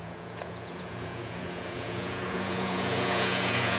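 Two mopeds running flat out in a drag race, the steady engine note growing louder as they approach and peaking as they pass close by near the end.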